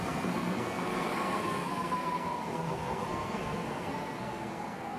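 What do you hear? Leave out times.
Train passing, with a whine that slowly rises in pitch over a steady rumble.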